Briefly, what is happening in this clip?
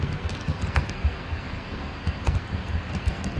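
Typing on a computer keyboard: scattered, irregular key clicks.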